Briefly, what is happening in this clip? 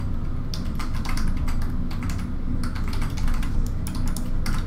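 Typing on a computer keyboard: irregular keystrokes, some in quick clusters, over a low steady hum.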